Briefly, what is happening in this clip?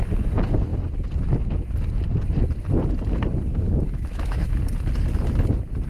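Enduro mountain bike clattering down a rough forest trail at speed: tyres rumbling over dirt and roots with a rapid run of knocks and rattles from the bike, and wind buffeting the microphone.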